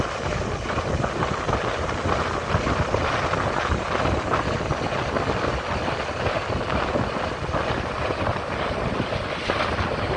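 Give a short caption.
Wind rushing and buffeting on the microphone over the steady running of a motorcycle on the move.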